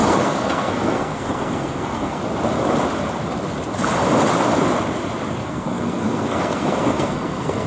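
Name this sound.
waves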